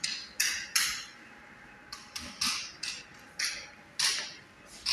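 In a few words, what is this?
footsteps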